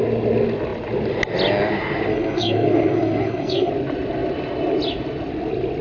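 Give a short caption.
Water of a small pondless garden waterfall running steadily down over rocks and pebbles.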